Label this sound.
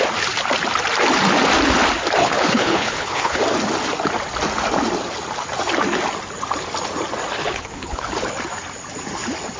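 wading footsteps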